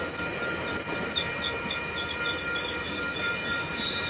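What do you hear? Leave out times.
Caltrain bilevel passenger cars rolling past close by, a steady rumble of wheels on rail with several steady high-pitched ringing tones over it, slowly easing off as the train moves along.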